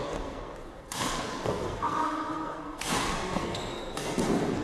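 Badminton rackets striking the shuttlecock in a doubles rally: three sharp hits, the last two closer together, each trailing off in the hall's echo.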